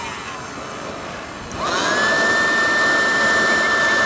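Kolibri micro turbine jet engine whining during its start-up: the whine falls in pitch as the rotor slows, then about two seconds in it spins back up quickly to a steady high whine with a rush of air.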